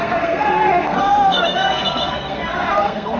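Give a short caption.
Several men's voices talking and chattering close by throughout.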